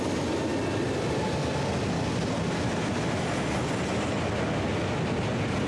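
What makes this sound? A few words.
freight train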